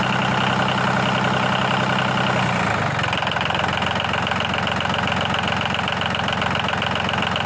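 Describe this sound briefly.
A small motor running steadily with a fast knocking pulse, as the miniature DIY tractor drives with its trailer.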